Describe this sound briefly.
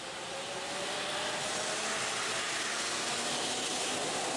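Hanshin electric train pulling out and accelerating: its motor whine rises slowly and steadily in pitch over loud running noise from the rails.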